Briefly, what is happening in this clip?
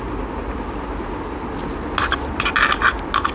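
Wooden spoon scraping and tapping inside a plastic yogurt cup.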